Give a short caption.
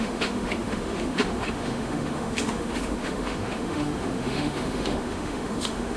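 Close-miked chewing of a mouthful of rice and spicy tripe pekasam, with many small, irregular crisp clicks from the mouth.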